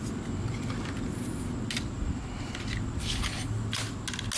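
Plastic clicks and handling as a flight battery is slid into the MJX Bugs 4W drone's battery bay, with a sharp click about four and a half seconds in as it latches home.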